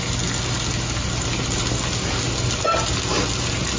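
Potato patties frying in grapeseed oil in a hot sauté pan, a steady sizzle with fine crackle. About three seconds in, a short clink of a utensil rings out, followed by a fainter knock.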